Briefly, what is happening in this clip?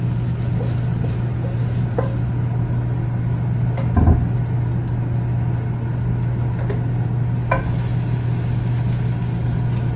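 Wooden spatula scraping fried kimchi from a frying pan into a glass pot.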